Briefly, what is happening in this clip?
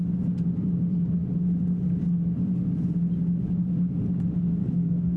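Steady low cabin drone of an Airbus A350-900 taxiing under its own engine power, with a constant low hum throughout.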